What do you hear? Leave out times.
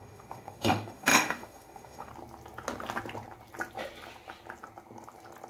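A serving ladle clinking against a stainless-steel pot and a glass bowl as soup is ladled into the bowl, with a handful of sharp knocks spread through.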